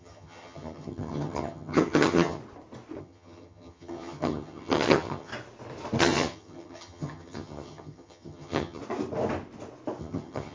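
Large cardboard bicycle shipping box being opened: a knife slitting the cardboard and the flaps being pulled back, in irregular bursts of scraping and rustling with a few knocks.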